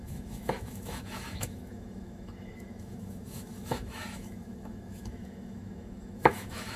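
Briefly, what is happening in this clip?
A wide-bladed kitchen knife slices through partly frozen chicken breast and taps a plastic cutting board: a few soft, irregular knocks.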